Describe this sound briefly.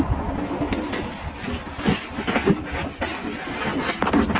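Washing machine drum tumbling a load caked with wet detergent powder: irregular rubbing, soft knocks and swishes as the clumped laundry turns over against the perforated drum.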